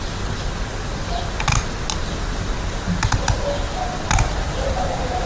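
Computer mouse clicks, a few at irregular intervals: one about one and a half seconds in, a quick run of three a little past the middle, and a louder one just after that, over faint background hiss.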